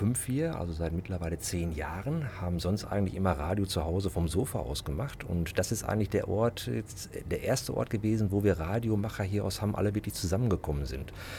St. Barbara-Klinik Hamm-Heessen, Am Heessener Wald, Hamm, Germany - Ralf Grote - radio at the edge of the forest...
We are with Ralf Grote, behind a window of the “St Barbara Hospital”… or better, one of the large windows of a Radio studio of the “Bürgerfunk” (community radio) of the city. What makes this place so special that Ralf can be found here, often on several evening of the week, after work, making radio. Ralf beginning to tell, and opens the window to the forest…
The “Radio Runde Hamm” (RRH) is an open studio, where residents can come to make Radio programmes, or learn how to do it. A group of radio-enthusiasts between 17 and 70 years old is “running the show”, assisting and training new-comers. Ralf Grote is part of this since 1999, today he’s the studio manager…
Wir stehen mit Ralf Grote an einem Fenster der “Barbaraklinik” … oder besser, des Studios der Radio Runde Hamm. Was macht diesen Ort so besonders, dass Ralf hier mehrmals in der Woche abends, nach getaner Arbeit noch hier zu finden ist…? Ralf erzählt und öffnet das Fenster zum Wald….